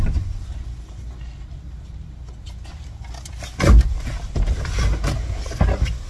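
A few scattered knocks and handling clunks as an aftermarket car radio head unit is picked up and handled, the loudest about three and a half seconds in, over a low steady hum.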